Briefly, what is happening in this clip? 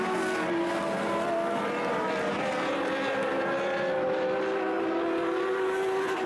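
Engines of several dirt-track race cars running laps together, their overlapping pitches rising and falling as they rev up and back off.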